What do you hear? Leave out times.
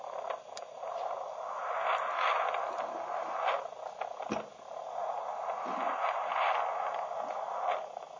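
Steady static-like hiss held in a narrow middle band, like sound heard through a small radio.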